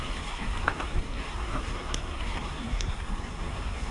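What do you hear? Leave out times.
Steady rain falling, with many scattered close drops ticking.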